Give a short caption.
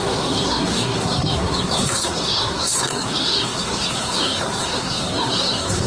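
Small birds chirping steadily, many short high chirps overlapping.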